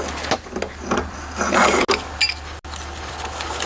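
Pipe wrench turning the starter clutch off the crankshaft of a 3.5 hp Briggs & Stratton engine: scattered metal clicks and ratcheting, with a rasping scrape about two seconds in.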